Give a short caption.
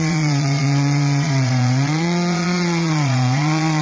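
Husqvarna 365 two-stroke chainsaw cutting into the base of a large rain tree trunk. The engine pitch repeatedly sags under load and climbs back.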